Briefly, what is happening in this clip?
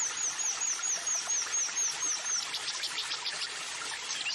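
Steady rush of a waterfall splashing into a pool, with small birds singing over it.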